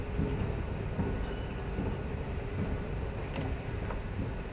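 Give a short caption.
2014 OTIS escalator running, a steady mechanical hum under a rumble of rail-station noise.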